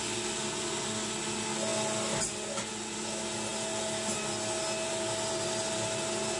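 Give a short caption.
Electric centrifugal juicer motor running with a steady whine while pineapple chunks are pushed down the feed chute.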